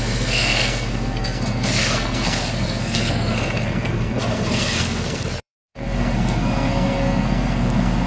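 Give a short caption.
Small engine of a compact tracked dumper running steadily.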